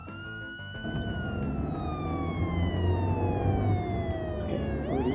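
Fire-engine wail siren: one slow wail that peaks about a second in, falls steadily for about four seconds, then rises again near the end. A low rumble joins beneath it about a second in.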